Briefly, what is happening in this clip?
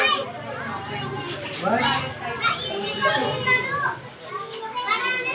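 Many young children's voices chattering and calling out at once, without pause.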